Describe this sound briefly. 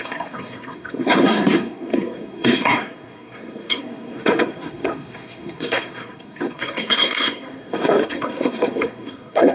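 Dishes and cutlery being handled in a kitchen: irregular clinks and clatters of crockery and metal.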